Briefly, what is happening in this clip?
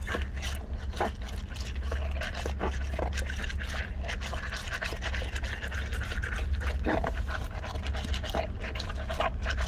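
Labrador retriever crunching dry kibble from a stainless steel bowl, with a dense, irregular run of clicks and crunches as pieces knock against the metal. A steady low hum lies underneath.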